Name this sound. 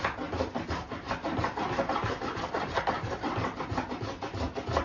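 wood rasp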